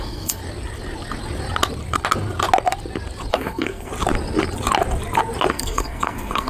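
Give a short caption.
Close-up crunching and chewing of slate pieces coated in creamy clay paste.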